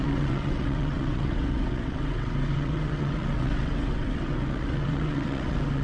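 Fishing boat's engine running steadily at trolling speed, under a steady rush of wind and water.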